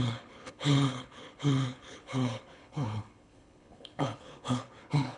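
A man panting out loud from the burn of a Paqui One Chip Challenge chip, a short groaning 'hah' on each breath, each one falling in pitch, about one every three-quarters of a second. They stop for a moment about three seconds in, a short click follows, and the panting starts again.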